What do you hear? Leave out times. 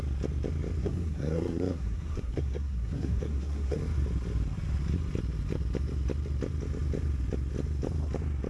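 Royal Enfield Continental GT 650 parallel-twin with a loud aftermarket exhaust, the throttle worked on and off to make a fast string of exhaust pops and crackles over the engine's low rumble. It is played as a rhythm meant to sound like a dhol drum beat.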